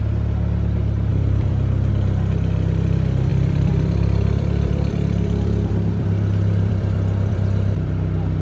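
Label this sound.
car engine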